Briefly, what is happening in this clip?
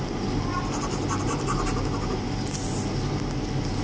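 Ballpoint pen scratching faintly across paper in short zigzag strokes, sketching palm-frond leaflets.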